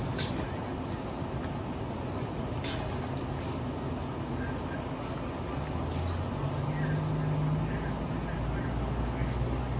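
Amtrak San Joaquin passenger train standing at the platform, idling: a steady low rumble and hum from its engine and onboard equipment. The hum gets louder and a little higher for a couple of seconds, starting about six seconds in.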